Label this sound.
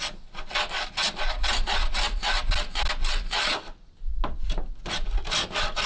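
hand plane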